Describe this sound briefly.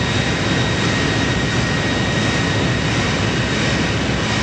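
Steady machinery noise of a large ship's engine room with the main engine and propeller shaft running, a dense even din with several constant high whining tones over it.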